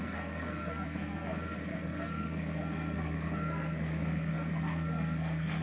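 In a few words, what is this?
excavator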